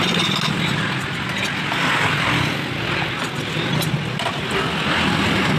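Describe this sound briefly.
Passing motor vehicle traffic.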